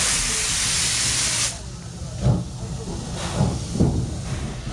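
Steam locomotive setting off: a loud hiss of steam that cuts off suddenly after about a second and a half, then slow, low exhaust chuffs about a second apart as it starts to move.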